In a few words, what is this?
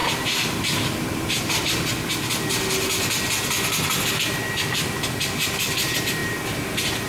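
pen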